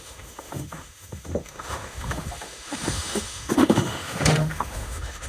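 Water splashing and knocking against a small fishing boat while a hooked fish is played near the side, with a few louder knocks about three and a half seconds in.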